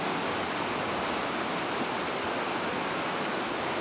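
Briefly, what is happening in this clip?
Whitewater river rapids rushing over rocks: a loud, steady rush of water.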